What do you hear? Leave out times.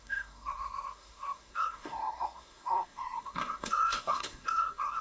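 A string of short whistled notes, some wavering in pitch, one after another, with sharp clicks and taps scattered among them.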